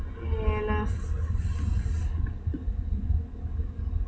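A short hummed 'mm' from a girl's voice near the start, over a steady low rumble of webcam-microphone noise, with a brief high hiss in the middle.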